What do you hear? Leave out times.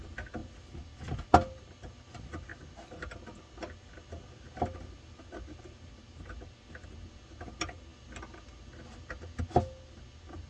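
Irregular light clicks and knocks of a plastic faucet mounting nut being fitted and threaded by hand onto a kitchen faucet's metal shank.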